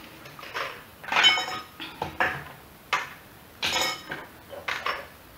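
Several separate sharp clinks of a metal spoon and glass against a glass mixing bowl, a couple of them ringing briefly.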